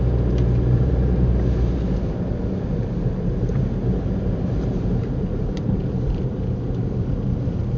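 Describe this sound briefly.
Car cabin noise while driving slowly.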